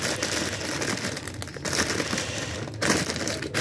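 Plastic food packaging crinkling and rustling as it is handled and stacked onto a shelf, a near-continuous crackle with short breaks about two and three seconds in.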